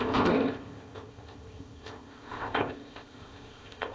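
The hood of a 1964 Ford F-250 being unlatched and raised by hand: a sharp clunk from the latch about half a second in, then a second, quieter noise from the hood near three seconds as it goes up.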